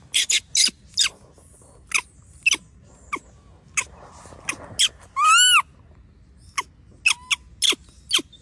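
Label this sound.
monkey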